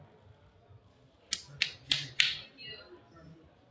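Four sharp snaps in quick succession, about three a second, over faint room murmur.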